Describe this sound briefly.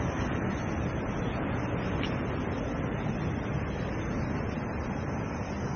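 Handheld gas torch burning with a steady hiss as it heats a bronze sculpture before waxing.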